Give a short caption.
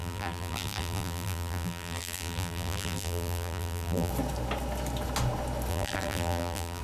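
Pork pieces grilling on a perforated metal grill tray, with faint crackling and scattered small pops and clicks, among them chopsticks knocking on the tray as the meat is turned. A steady low hum runs under it.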